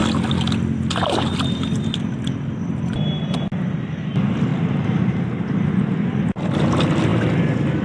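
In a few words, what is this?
water splashing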